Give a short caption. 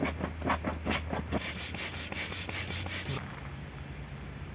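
Electric air pump inflating a flocked air mattress.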